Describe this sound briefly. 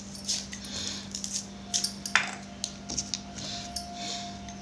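Garlic cloves being peeled by hand: soft papery rustling of the skins with scattered light clicks and taps.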